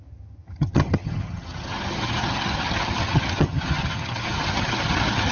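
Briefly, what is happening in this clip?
Aerial fireworks display: shells bursting with sharp bangs.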